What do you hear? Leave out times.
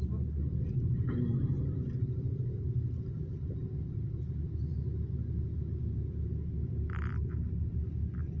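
Steady low rumble of a sightseeing bus's engine and tyres on the road, heard from inside the cabin while it drives.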